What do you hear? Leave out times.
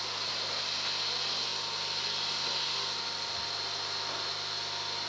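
Steady mechanical hum with a constant hiss and a thin high tone, like a machine or fan running in the background of a workshop. The level stays even throughout, with no distinct knocks or starts and stops.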